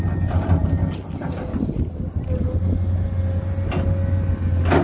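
Komatsu PC210 hydraulic excavator's diesel engine running under load as it digs, with a thin steady whine partway through. Two sharp clanks come about four and five seconds in, the second the loudest.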